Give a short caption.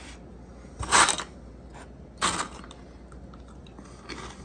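Crunchy smoked Kappa Ebisen shrimp-flavoured snack sticks being bitten and chewed: a few separate crisp crunches.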